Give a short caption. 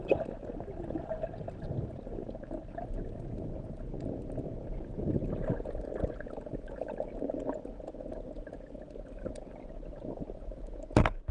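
Steady water noise.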